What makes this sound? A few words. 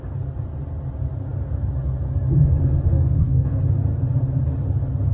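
music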